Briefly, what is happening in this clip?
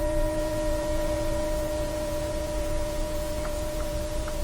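Large metal singing bowl ringing out after a single strike, several steady tones sounding together and slowly fading.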